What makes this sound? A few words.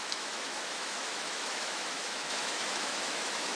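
rain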